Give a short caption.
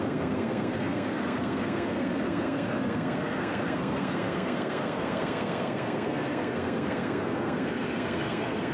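Double-stack intermodal freight train rolling past at speed: a steady, loud rumble of steel wheels on rail with the clickety-clack of wheels over rail joints.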